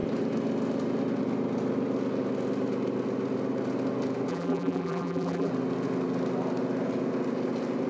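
An RC model truck's engine-sound module playing a diesel idle: a steady, even drone of several low tones that doesn't rise or fall.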